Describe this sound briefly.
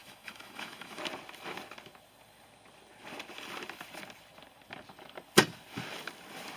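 Irregular rustling and crinkling as the shredder's woven plastic collection bag is handled.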